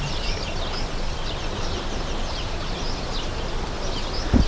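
Small birds chirping, many short high calls repeating throughout, over a low background rumble, with a single soft low thump near the end.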